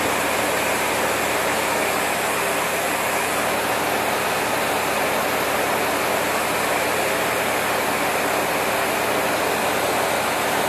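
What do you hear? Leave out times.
Steady, even hiss of an electric fan blowing fog around.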